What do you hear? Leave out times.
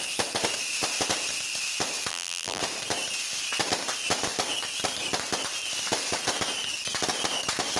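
Fireworks going off in rapid succession: a dense run of bangs and crackles from aerial shells and a multi-shot cake, with a high wavering whine beneath.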